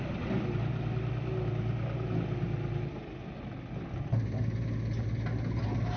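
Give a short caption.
Diesel engines of a John Deere 5310 tractor and a JCB 3DX backhoe loader running at a soil-loading site, a steady low engine hum.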